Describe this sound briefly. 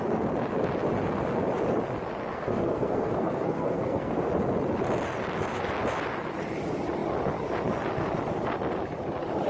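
Wind rushing over the microphone of a phone on a moving motor scooter, mixed with the scooter's running and road noise.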